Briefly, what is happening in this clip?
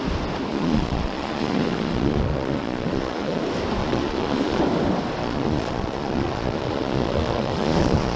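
Whitewater rapids rushing and splashing around a kayak in a steady, unbroken roar, with wind noise on the microphone.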